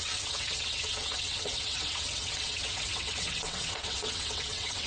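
Boiled pork belly (liempo) deep-frying in hot oil in an aluminium wok: a steady sizzle, with a few short clicks as the tongs touch the meat and the pan.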